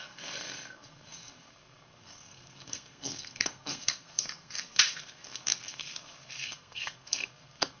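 Tabletop handling noises: a small plastic paint bottle picked up, its cap opened and set down on the table, heard as a run of short sharp clicks and taps in the second half after a faint rustle at the start.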